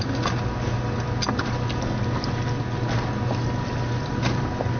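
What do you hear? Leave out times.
Steady running or pouring liquid, with many small clicks and clatters scattered through it.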